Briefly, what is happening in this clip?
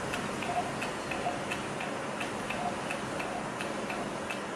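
Small low-temperature-differential Stirling engine running on the cold of ice beneath it.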